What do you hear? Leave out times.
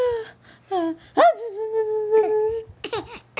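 Baby squealing and cooing happily: several drawn-out high vocal sounds.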